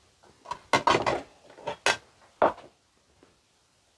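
White ceramic plate clattering as it is handled: a short cluster of knocks about a second in, then a few sharper single clinks, the loudest about two and a half seconds in.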